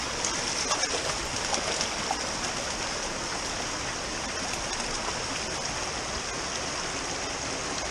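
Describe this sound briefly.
Small rocky stream babbling steadily over stones.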